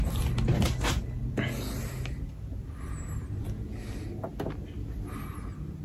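A few faint clicks and handling sounds in the first two seconds as a Keurig coffee maker is switched on by hand, then only a faint low hum and soft rustling.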